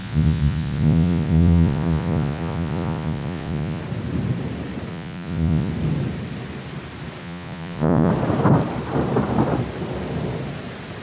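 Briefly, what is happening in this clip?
Thunderstorm: steady rain hiss with several low rolls of thunder that swell and fade.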